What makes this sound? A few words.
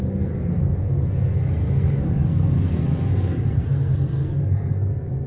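machine hum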